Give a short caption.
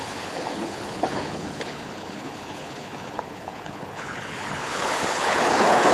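Wind rushing over a microphone on the roof of a moving vehicle, with a few light ticks.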